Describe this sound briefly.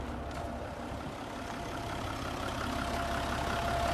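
Mitsubishi Aero Midi bus's 6D15 turbo inline-six diesel engine idling steadily, heard from under the chassis.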